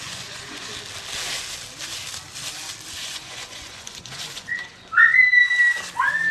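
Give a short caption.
Whistling.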